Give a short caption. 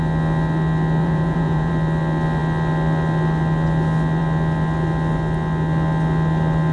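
Steady cabin drone of an Airbus A321's IAE V2500 turbofan engines: a strong low hum with a set of steady higher whines over a rushing airflow noise, unchanging throughout.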